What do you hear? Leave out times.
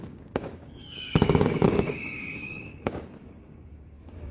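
Aerial fireworks display.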